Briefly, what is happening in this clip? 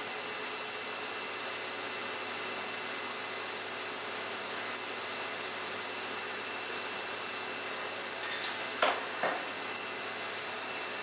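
CNC vertical milling machine cutting with a small end mill, the spindle running at high speed with a loud, steady high-pitched whine.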